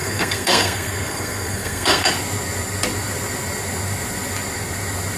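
Kitchen tongs knocking against a stainless steel saucepan while stirring noodles in boiling water: a sharp knock about half a second in, a quick pair of knocks near the middle, and a few fainter taps, over a steady hiss.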